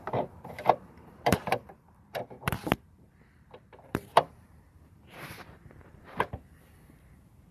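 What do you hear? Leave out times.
Irregular clicks, knocks and rattles of a steel sliding-door roller bracket being handled and fitted against the door, coming in clusters with short pauses between them.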